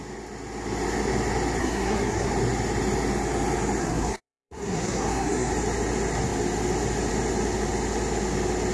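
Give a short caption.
Kubota U35 mini excavator's diesel engine running steadily under load as it works its hydraulics and tracks up a steel loading ramp.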